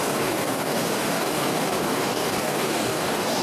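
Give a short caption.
Iguazu Falls, huge volumes of water plunging, making a steady, unbroken roar.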